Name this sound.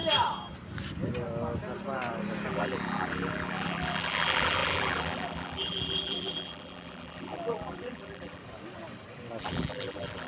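traffic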